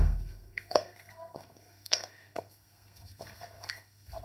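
Cardboard jigsaw puzzle pieces handled and tapped down on a hard floor: a few sharp clicks and small ticks, after a dull thump at the start.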